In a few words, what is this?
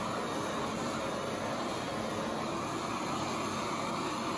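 blowtorch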